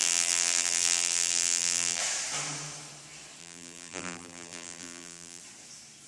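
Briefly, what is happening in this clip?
Toilet flushing in a stall.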